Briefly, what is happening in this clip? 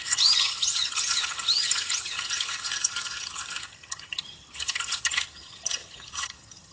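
Small bird chirping in quick runs of high notes, in three bouts with quiet gaps between.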